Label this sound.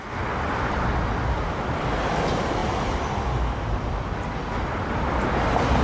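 traffic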